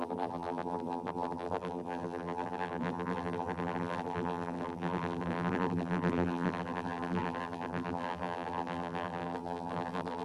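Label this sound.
diesel locomotive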